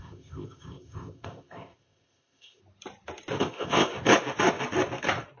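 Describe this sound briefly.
Handsaw and green bamboo poles being worked on a wooden bench.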